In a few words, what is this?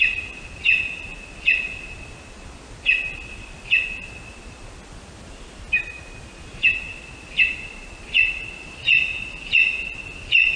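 eagle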